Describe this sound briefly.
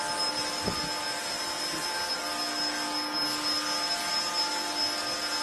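Multi-station induction heater for round steel bars running: a steady high-pitched whine over a steady lower hum.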